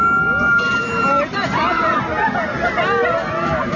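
A rider screaming on an upside-down amusement ride: one long, high scream held for about the first second and a half, then several riders screaming and shouting over each other.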